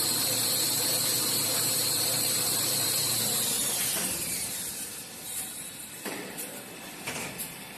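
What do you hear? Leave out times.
A 1350 mm gluing-lamination toilet paper machine running with a steady high whine and hum.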